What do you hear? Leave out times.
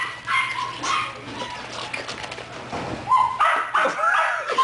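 Puppies play-fighting.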